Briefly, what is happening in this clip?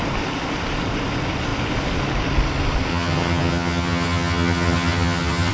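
Wind buffeting the microphone.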